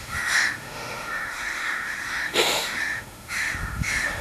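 Crows cawing over and over, harsh calls in quick runs of two or three a second with short gaps between runs. About halfway through, a brief burst of noise, the loudest moment.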